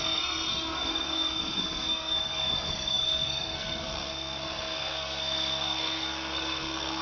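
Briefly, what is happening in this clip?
Kasama Dune 600 radio-controlled helicopter in flight.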